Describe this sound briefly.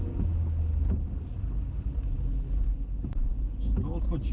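Car engine and tyre rumble heard from inside the cabin as the car pulls away from a standstill and accelerates on a wet road.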